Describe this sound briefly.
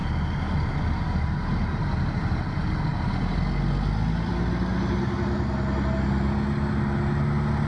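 Diesel engine of a loaded tractor-trailer log truck pulling away, its pitch climbing slowly as it accelerates.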